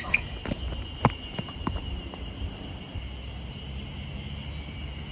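Tennis ball struck by rackets in a rally: a sharp pop just after the start and another about a second later, then a few fainter ticks. A steady, high insect drone runs underneath.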